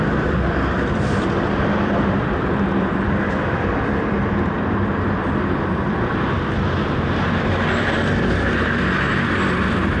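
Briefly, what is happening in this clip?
City road traffic going by in a steady wash.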